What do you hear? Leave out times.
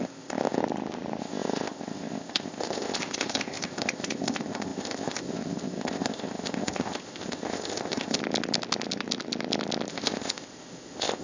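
Ginger-and-white kitten purring steadily close to the microphone, with many quick wet smacking clicks as it suckles and kneads on a sweater as if nursing, which the owner takes as a sign it misses its mother.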